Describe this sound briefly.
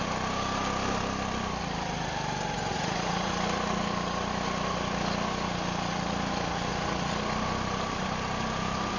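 CFMoto NK400 parallel-twin motorcycle engine running while riding, its pitch rising and falling gently with the throttle over a steady rushing noise.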